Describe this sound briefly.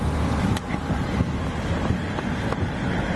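Car engine idling, heard from inside the cabin, with a steady low hum and a wash of outside road noise, broken by a few light clicks and knocks.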